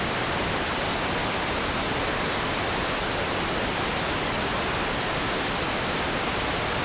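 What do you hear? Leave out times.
Steady, loud static hiss with nothing else in it.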